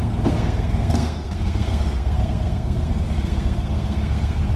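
2008 Harley-Davidson Dyna Super Glide's Twin Cam 96 V-twin running at low revs as the bike rolls slowly, with a short dip in level about one and a half seconds in.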